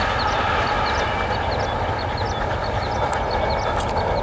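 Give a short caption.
JR Shikoku 7200 series electric train running past on the rails.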